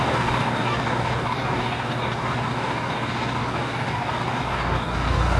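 Diesel engine of a Renault truck-mounted crane running with a steady low throb, growing louder and deeper near the end.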